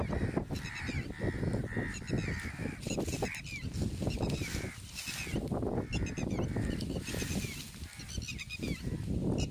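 Birds calling in quick chattering runs of short high notes, about one run a second, over a steady low rumble of wind on the microphone and rustling grass.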